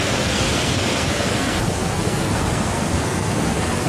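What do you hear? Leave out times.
Water pouring over a low concrete weir into a stream, with high flow.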